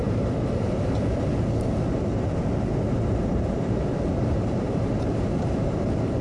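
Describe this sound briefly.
Suburban RV furnace's blower fan running steadily with a low hum, the burner unlit.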